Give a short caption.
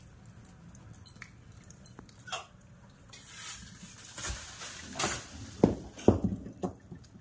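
Metal window grille knocking and clattering as monkeys climb and grip its bars.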